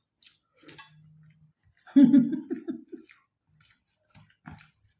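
Eating at the table: chewing and small clicks of hands and utensils on steel plates and bowls, with a sharp clink about a second in. About two seconds in, one short, loud vocal sound without words, a hum or laugh from one of the diners, is the loudest thing.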